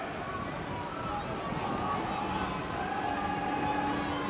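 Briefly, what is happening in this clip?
Voices of lacrosse players and onlookers calling out during live play, over a steady low hum that drops out and returns.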